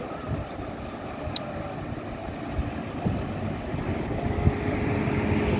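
A low, uneven outdoor rumble with wind on the microphone, and a single short click about one and a half seconds in. An engine's steady hum comes in about two-thirds of the way through and grows louder.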